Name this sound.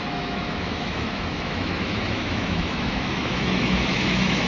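traffic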